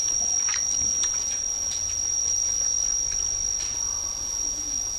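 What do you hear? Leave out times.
A steady, unbroken, high-pitched cricket trill, with faint soft chewing and mouth sounds of papaya being eaten close to a lapel microphone.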